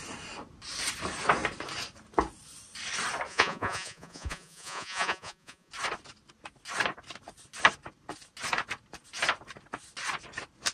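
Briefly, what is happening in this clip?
Irregular rustling, clicks and taps of hands handling and opening toy packaging, plastic and cardboard, in short bursts with brief pauses.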